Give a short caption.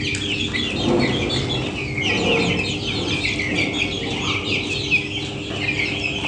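A flock of young Australorp chickens peeping.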